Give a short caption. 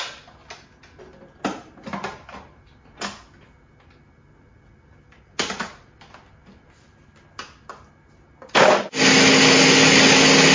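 A few scattered clicks and knocks as the blender jar and control buttons are handled.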